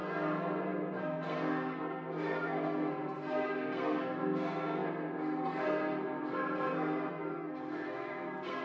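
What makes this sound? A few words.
church bells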